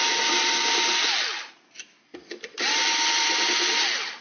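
Hitachi power driver spinning out the water pump bolts in two runs of about a second and a half each, a steady whine that drops in pitch as the motor winds down at the end of each run.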